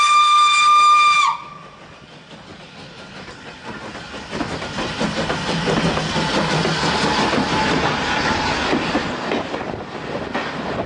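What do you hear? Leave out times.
Steam locomotive whistle.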